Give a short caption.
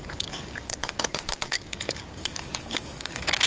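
Sped-up metalworking on a stripped Citroën 2CV chassis.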